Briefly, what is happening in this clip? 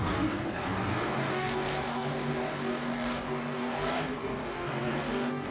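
Monster Mutt monster truck's supercharged V8 revving hard as it spins donuts in the dirt.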